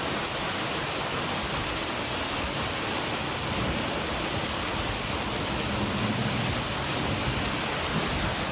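Steady rushing noise, with a low rumble that grows somewhat in the second half.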